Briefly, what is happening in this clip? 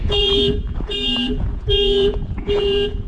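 2004 Lexus IS300's security alarm going off.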